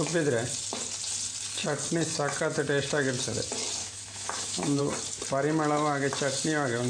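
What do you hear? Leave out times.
Green chillies sizzling as they fry in hot oil in a pan, being stirred.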